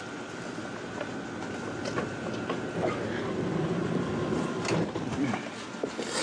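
A cigar box being handled and turned over: scattered light taps and knocks, with one sharper knock about four and a half seconds in, over a faint steady rumble.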